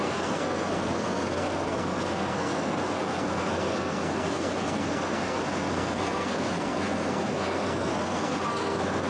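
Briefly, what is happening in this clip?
Steady drone of a crab boat's engine and deck machinery with a low hum and a rushing, water-like noise over it.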